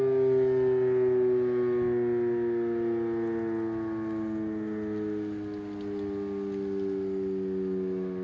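Federal Signal Model 7 warning siren winding down at the end of a test: its wail slowly falls in pitch and gradually fades.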